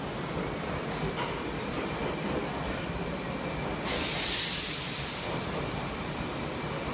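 Odakyu 7000 series LSE Romancecar pulling out past the platform, its wheels and running gear giving a steady rumble as it gathers speed. A burst of hiss cuts in about four seconds in and fades over a second or so.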